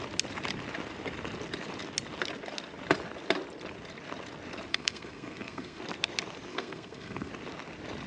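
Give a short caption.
Mountain bike moving over a rough, slippery track: a steady rolling crunch and rattle.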